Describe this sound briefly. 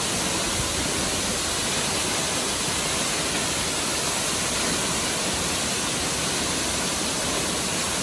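Dambri Waterfall, a tall waterfall, pouring onto rocks and into its plunge pool: a steady, unbroken rush of water noise.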